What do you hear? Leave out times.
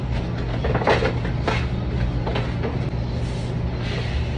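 Stiff cardboard cake box being folded into shape, with a few short creases, scrapes and flaps.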